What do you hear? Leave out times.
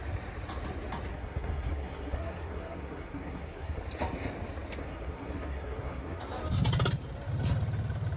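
Diesel tractor engines running.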